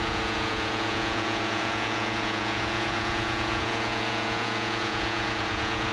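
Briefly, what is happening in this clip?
Paramotor engine and propeller running steadily in flight.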